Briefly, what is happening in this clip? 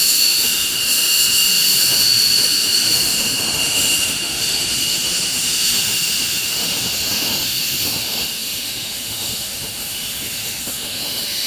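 Jet fighters taxiing close by: the steady high whine of their turbofan engines at taxi power, over a low rumble.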